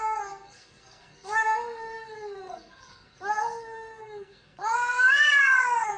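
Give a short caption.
A tomcat yowling (caterwauling) at a rival male cat face to face.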